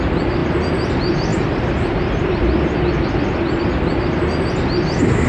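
Many small birds chirping in quick short calls over a steady outdoor rushing background. About five seconds in, the background shifts to a different ambience.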